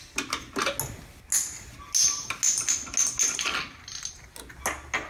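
A quick run of hard clicks and clinks, several with a short metallic ring, as the clear plastic valve body and stainless dispense handle on a Crathco barrel freezer are handled and worked loose for removal. The clicks come thickest and loudest in the middle of the stretch.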